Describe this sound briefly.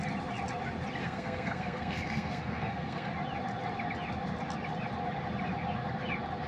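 A flock of broiler chickens about three weeks old peeping and chirping continuously, many short calls overlapping, over a steady hum.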